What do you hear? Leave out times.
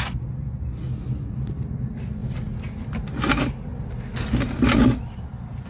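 Scattered metallic clinks and knocks of tools and parts being handled.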